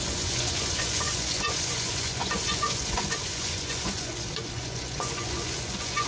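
Sliced onions sizzling as they fry in hot oil in a metal pot, stirred with a spoon, with scattered clicks of the spoon against the pot.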